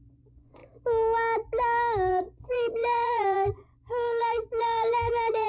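A child's voice singing wordless held notes. After about a second of quiet come five sung phrases, most ending with a step down in pitch.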